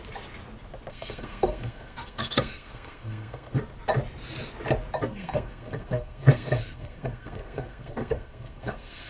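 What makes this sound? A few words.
clamps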